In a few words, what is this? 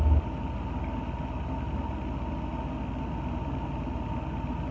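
hum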